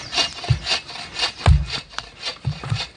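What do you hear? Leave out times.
Knife batoning.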